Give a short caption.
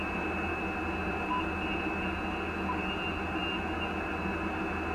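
Icom IC-756PRO III shortwave transceiver's speaker hissing with steady band noise while receiving on the 17-metre band in upper sideband, listening for replies between calls with no station coming through.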